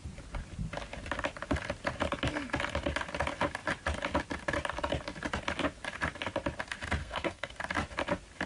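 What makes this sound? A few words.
cat scratching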